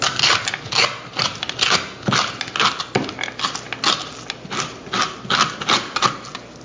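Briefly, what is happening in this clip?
A metal spoon scraping seeds and stringy pulp out of a raw spaghetti squash half: a long irregular run of short, faint scrapes.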